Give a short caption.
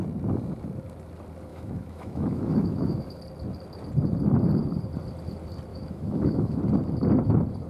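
Wind buffeting the microphone in gusts.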